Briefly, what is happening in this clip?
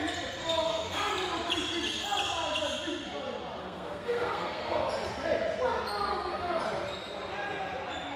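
Basketball bouncing on a hardwood gym floor, with voices calling out and echoing in the big hall.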